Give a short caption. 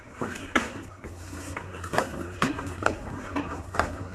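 Hand-pump pressure sprayer tank being pumped up to feed water to a rail drilling machine.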